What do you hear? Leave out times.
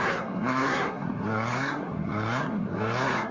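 Pickup truck doing a burnout: the engine is held at high revs, rising and falling, while the spinning rear tyres squeal.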